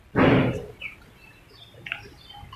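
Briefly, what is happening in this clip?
Birds chirping and calling on and off.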